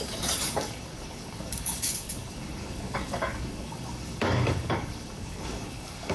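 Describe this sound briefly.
Ceramic dinner plates being taken off a stack and set out on a glass tabletop with placemats: a run of separate clinks and knocks.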